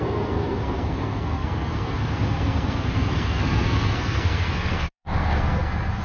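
Pickup truck towing a boat trailer, a steady rumble of engine and tyres on the ramp. It drops out for a moment about five seconds in and then carries on.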